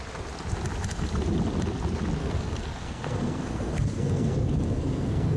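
Heavy rain really coming down, with a low rumble of thunder that swells toward the end.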